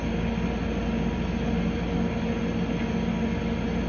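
Steady low machine hum, even in loudness, with a few faint steady tones in it.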